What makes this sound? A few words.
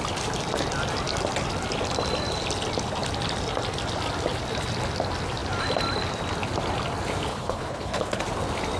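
footsteps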